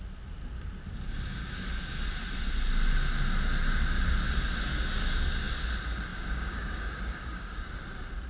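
Automatic rollover car wash gantry passing over the car: a hissing rush that swells about a second in, peaks in the middle and fades near the end, over a steady low rumble.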